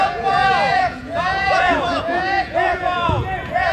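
Players shouting and calling to each other during play on an artificial-turf soccer pitch, with one short thump about three seconds in.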